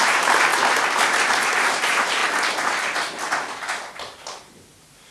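Audience applauding, the clapping thinning out and stopping about five seconds in.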